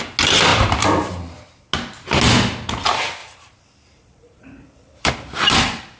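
A series of knocks and clatters from hard objects being handled and set down, in two groups with a quiet pause between them.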